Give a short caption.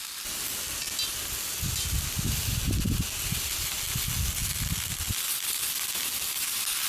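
Vegetables sizzling in a cast-iron skillet over a charcoal shichirin, with scattered clicks of metal tongs against the pan as pieces are turned and lifted out.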